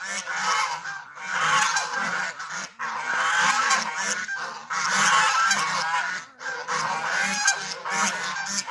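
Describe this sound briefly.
A flock of white domestic geese honking, many calls overlapping in a continuous chorus.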